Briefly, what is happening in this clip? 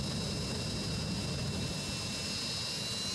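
Jet car's turbine engine running at the track, a loud whine of several high tones slowly rising and falling in pitch over the rush of its exhaust.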